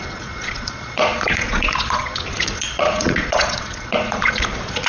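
A wooden spoon stirring a soupy pot of rice, chicken and stock in an enamelled pot: liquid sloshing and dripping, with about nine irregular light knocks of the spoon against the pot, a few of them ringing briefly.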